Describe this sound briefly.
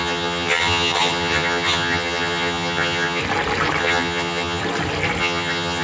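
A pan of curry simmering with a steady bubbling hiss, and a spoon knocking against the pan a few times.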